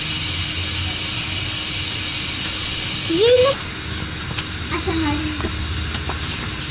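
A few short pitched vocal calls: one rising sharply in pitch about halfway through, another falling a moment later, and several brief ones near the end. A steady high hiss runs under them and cuts off suddenly about halfway through.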